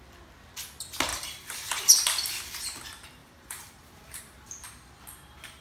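Table tennis rally: the plastic ball clicking off bats and the table, with sharp squeaks, likely shoes on the wooden floor, loudest about one and a half seconds in. A few lighter, scattered ball taps follow as play stops.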